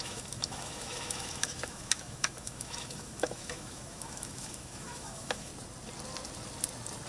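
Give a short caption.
Fish-cake patties frying in shallow oil on a flat griddle, sizzling steadily, with frequent sharp clicks and taps of a wooden spatula and a metal hand press against the pan.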